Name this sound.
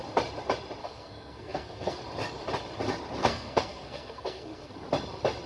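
train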